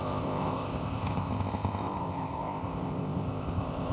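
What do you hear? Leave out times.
KTM 450 EXC enduro motorcycle's four-stroke single-cylinder engine, recorded on board, revving up and down over and over.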